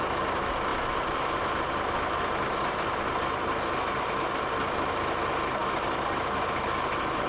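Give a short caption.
City bus engine idling at a stop: a steady engine hum with a slow, regular throb.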